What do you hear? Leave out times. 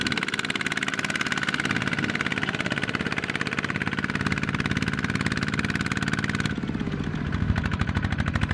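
Single-cylinder diesel engine of a Kubota walk-behind tractor running under load as it pulls a trailer of rice sacks, a rapid steady chugging.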